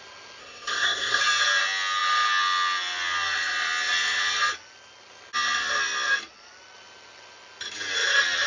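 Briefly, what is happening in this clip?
Angle grinder with a thin cut-off disc cutting a notch into the aluminium rear dropout of a Xiaomi M365 scooter frame: a loud, high-pitched metal-cutting whine with ringing tones and a wavering pitch. It drops away briefly several times.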